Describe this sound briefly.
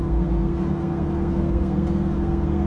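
Interior sound of a Hitachi-built Tokyo Monorail Series 1000 car: a steady hum of several low tones from the car's equipment.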